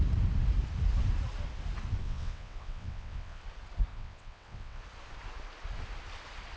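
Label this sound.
wind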